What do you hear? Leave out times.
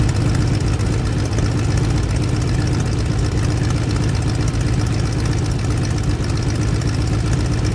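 Airplane engine idling steadily, heard from inside the cockpit.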